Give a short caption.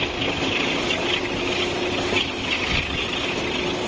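Passenger train running at speed, heard from an open coach window: a steady rush of wheel and track noise mixed with air rushing past.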